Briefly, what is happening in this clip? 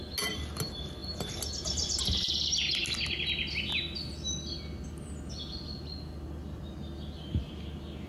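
Birdsong.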